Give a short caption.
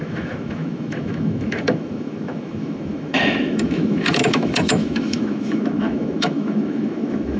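Handling noise from a snowblower handle being assembled by hand: scattered clicks, knocks and rattles of plastic and metal parts, a brief rustle.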